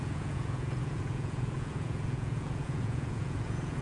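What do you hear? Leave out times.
A motorcycle being ridden through traffic, heard from the bike itself.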